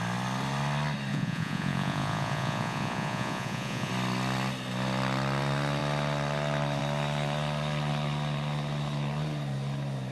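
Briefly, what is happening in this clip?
Homemade track sled's exposed engine running under load.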